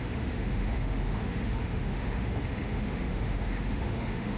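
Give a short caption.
Aquarium water bubbling and trickling steadily from the tank's aeration and filter, with a faint steady hum underneath.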